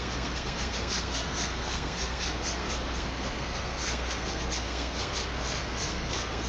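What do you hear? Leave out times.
Flat paintbrush scrubbing acrylic paint onto a textured canvas: a faint, dry scratching in quick back-and-forth strokes.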